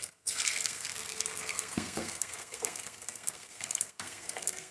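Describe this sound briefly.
Marinated jackfruit pieces frying in hot oil in a pan.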